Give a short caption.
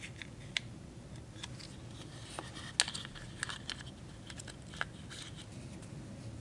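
Small screwdriver and hex key clicking and scraping against the plastic and metal parts of a mountain bike shifter as it is taken apart.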